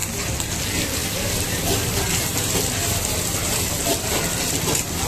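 Minced beef, kebab patties and eggs sizzling on a large flat griddle (tawa): a steady frying hiss, with a metal spatula scraping the plate now and then.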